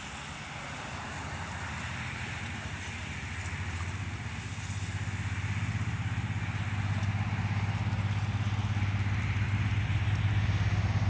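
A low engine drone that grows steadily louder, over the hiss of a lawn sprinkler's spray.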